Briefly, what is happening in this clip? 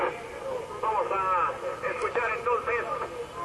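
Speech over a narrow, telephone-quality remote broadcast line, thin and muffled, running on with short pauses.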